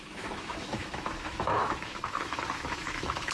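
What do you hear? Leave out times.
Flour-coated chicken pieces frying in hot oil in a saucepan.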